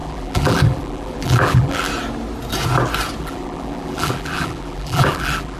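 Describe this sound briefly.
Chef's knife chopping broccoli florets on a wooden cutting board.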